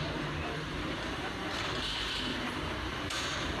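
Antweight combat robots striking each other: a fainter knock near the middle, then a sharp, loud hit about three seconds in.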